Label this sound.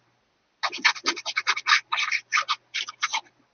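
applicator on paper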